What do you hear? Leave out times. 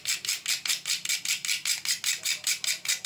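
Whole nutmeg being grated on a small hand grater.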